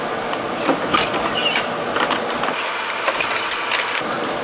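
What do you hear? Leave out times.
Computer mouse clicking.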